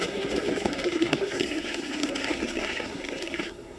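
Custard powder mixed in milk poured in a steady stream from a small steel vessel into a large metal pot of milk, splashing into the surface. The pour stops near the end.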